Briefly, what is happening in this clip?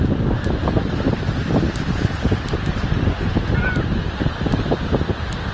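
Wind buffeting the microphone in a heavy, uneven low rumble, with sea surf breaking on the shore beneath it.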